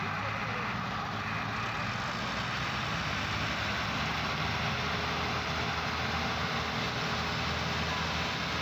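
Several tractor diesel engines running hard together under heavy load as they strain to pull a stuck, heavily loaded sugarcane trolley. A steady, loud engine din that does not let up.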